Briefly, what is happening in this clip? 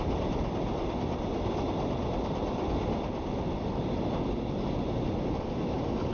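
Steady wind and road noise on a solar race car's onboard camera as the car drives at speed.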